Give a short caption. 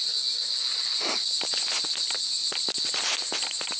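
A steady, shrill chorus of forest insects in two high bands.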